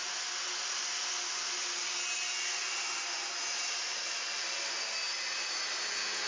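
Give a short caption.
Handheld electric circular saw cutting through a plywood sheet.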